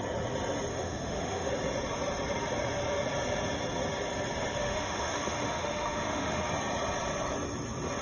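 Handheld gas torch burning with a loud, steady rush of flame noise as it is held against split firewood to light it.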